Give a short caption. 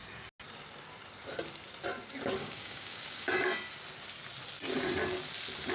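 Chopped banana flower frying in a metal kadai, stirred and scraped with a flat metal spatula: a few scrapes and clinks.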